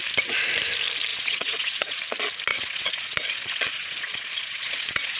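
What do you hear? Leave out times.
Garlic and onions sautéing in hot cooking oil in a pan: a steady sizzle, with frequent clicks and scrapes of a spatula stirring against the pan.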